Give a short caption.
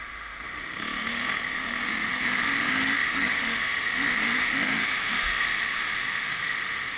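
A vehicle engine accelerating and easing off again and again, its pitch rising with each pull, over a steady high hiss of wind or road noise.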